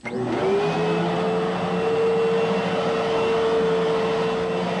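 Fantom Fury upright vacuum cleaner switching on: the motor spins up in about a second, its pitch rising, then runs at a steady whine while vacuuming carpet.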